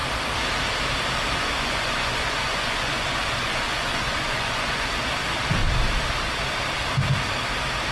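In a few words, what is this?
computer clicks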